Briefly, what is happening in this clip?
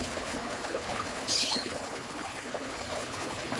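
Many farmed catfish thrashing at the surface of a crowded concrete pond as they feed: a steady churning and slapping of water.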